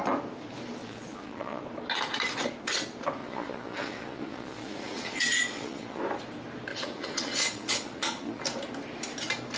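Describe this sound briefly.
Metal screw bands being twisted onto glass canning jars and tightened finger tight: runs of quick clicks and scrapes as the bands turn on the threads, with the jars clinking as they are handled.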